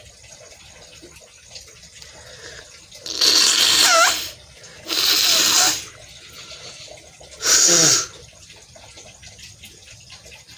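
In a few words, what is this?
nose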